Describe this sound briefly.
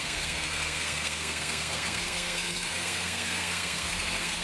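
A storm of heavy rain and hail pouring down and striking hard ground, a dense, steady noise.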